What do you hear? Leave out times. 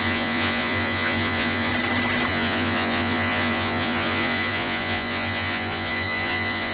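Twin-screw PVC corrugated pipe extrusion line running.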